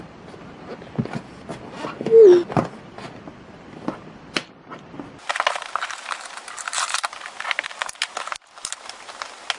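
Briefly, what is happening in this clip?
Paper gift packaging being handled and opened: rustling, crinkling and tearing paper with scattered light taps.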